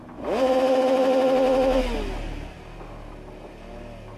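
A motorcycle engine revved sharply. It climbs to high revs, holds there with a fluttering note for about a second and a half, then drops away.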